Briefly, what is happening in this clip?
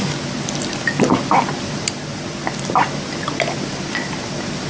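Ice cubes clinking and knocking against the inside of a glass as an iced drink is stirred with a plastic straw: an irregular scatter of light, sharp clicks.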